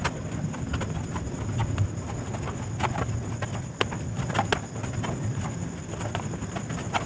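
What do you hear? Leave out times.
Chhena (fresh cheese curd) being kneaded by hand on a stainless-steel plate.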